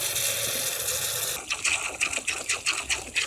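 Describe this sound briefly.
Knocks and clicks of a wooden box being handled.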